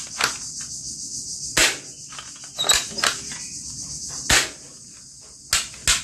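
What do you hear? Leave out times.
Plastic toy guns being handled and set down on a table: irregular sharp clicks and clacks, dozens of them, over a steady high-pitched hiss.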